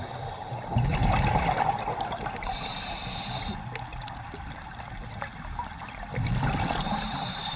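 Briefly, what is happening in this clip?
Scuba diver breathing through a regulator underwater.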